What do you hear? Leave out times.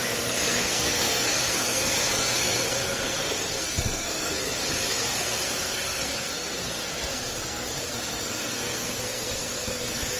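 Upright vacuum cleaner running steadily over carpet.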